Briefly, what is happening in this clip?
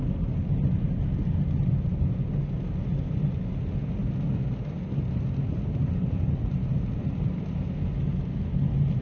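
Rain falling on a Toyota Wigo hatchback, heard from inside the cabin over the steady low rumble of the car driving on a wet road.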